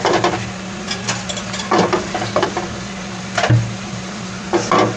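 Several separate light clicks and knocks over a steady low hum, with a heavier knock a little past the middle.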